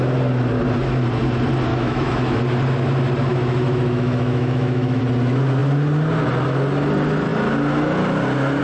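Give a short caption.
Ford Mustang GT V8 running on a chassis dyno, naturally aspirated without the nitrous shot, in a baseline power pull. It runs at a steady speed.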